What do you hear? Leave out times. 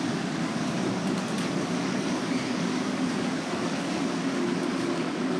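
Cabin noise inside a 1966 MR-63 rubber-tyred Montreal metro car in service: a steady rumble and hum.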